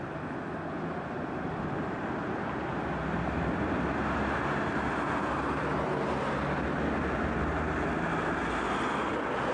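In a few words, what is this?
tram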